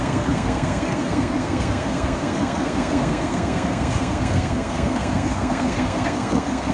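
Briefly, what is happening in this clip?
Small diesel locomotive running along the track, heard from on board: a steady engine drone with running noise.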